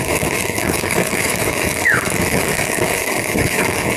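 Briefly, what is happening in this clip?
Molten candle wax and water in a metal bottle cap heated over a candle flame, sizzling and crackling steadily as the water boils and spatters in the hot wax.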